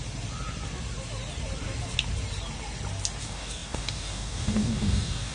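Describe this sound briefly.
Samosas deep-frying in hot groundnut oil in a kadai: a faint sizzle with scattered small crackles and pops.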